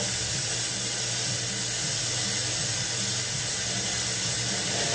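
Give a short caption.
Steady hissing background noise with a faint low hum underneath, unchanging throughout.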